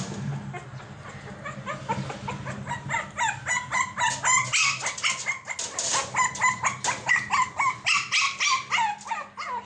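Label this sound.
dog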